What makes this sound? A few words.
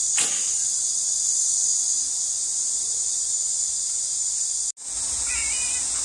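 insects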